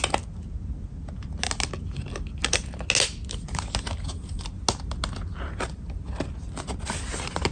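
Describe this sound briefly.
Hands handling cardboard CD sleeves: cardboard sliding, rubbing and rustling in short strokes, with a few sharp taps or clicks.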